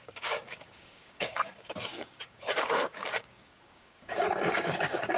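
Hands handling paper and craft supplies on a work table: short, scattered bursts of rustling with light knocks, growing denser near the end.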